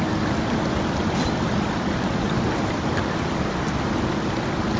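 Steady faint rush of flowing stream water, with a few faint ticks.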